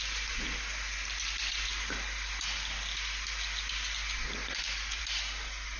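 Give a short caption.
Computer keyboard keys clicking in short irregular runs as text is typed, over a faint steady hiss.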